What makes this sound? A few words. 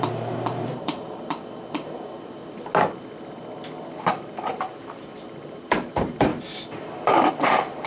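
food processor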